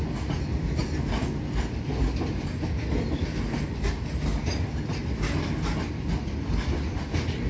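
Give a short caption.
Goods train rolling past at steady speed: a continuous rumble of wagons with a constant run of clicks from the wheels passing over rail joints.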